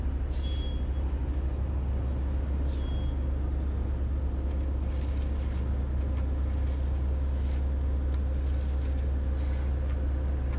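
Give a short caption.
Heavy diesel engines of a dump truck and a CAT AP655F asphalt paver running steadily as the truck's dump box tilts up to feed asphalt into the paver, a deep continuous rumble.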